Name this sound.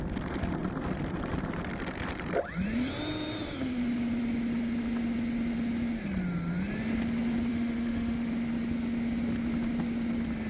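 ducted fan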